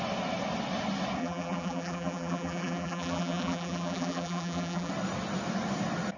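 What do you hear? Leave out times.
Turbofan jet engine running steadily: a constant engine noise with a steady low tone.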